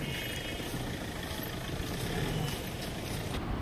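Outdoor vehicle noise: a car engine running nearby, a steady low hum that rises and falls slightly over the background.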